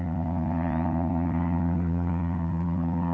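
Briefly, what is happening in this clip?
A floatplane's propeller engine drones steadily.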